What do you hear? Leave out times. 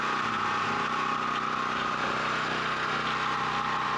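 Portable gas generator engine running steadily.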